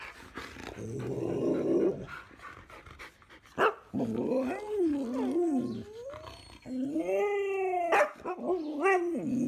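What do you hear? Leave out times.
Siberian huskies "talking" while begging for a treat: drawn-out howling and whining calls that slide up and down in pitch, in two long spells with a rougher, lower growl-like grumble between them.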